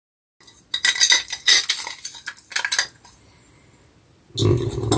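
Light clinks and rattles as aluminium drill shavings are brushed and tapped off a freshly drilled 1590B pedal enclosure, lasting about two seconds from a second in. Near the end comes a short, duller knock.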